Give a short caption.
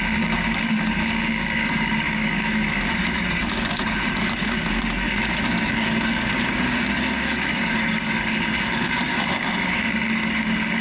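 The engine of an off-road vehicle running steadily under way, heard from on board, with wind rumbling on the microphone.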